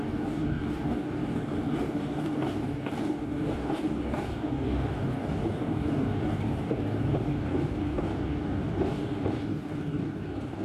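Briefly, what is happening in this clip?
Electric freight locomotive running through a station: a steady hum over a rumble, with wheels clicking on the rails.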